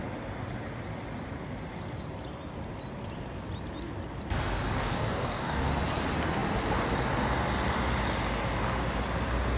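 Outdoor city ambience: steady traffic noise with a low hum underneath, which jumps suddenly louder about four and a half seconds in. A few faint high chirps are heard before the jump.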